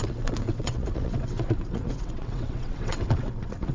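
Golf cart driving across a rough field: a steady low rumble with frequent sharp knocks and rattles.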